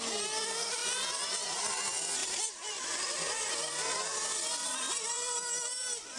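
Several radio-controlled model racing cars lapping a track together, their motors running high-pitched and overlapping, rising and falling in pitch as they brake into corners and accelerate out.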